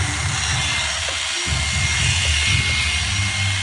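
Oster electric hair clippers running with a steady hum as they shave long hair off close to the scalp. The hum breaks off briefly about one and a half seconds in.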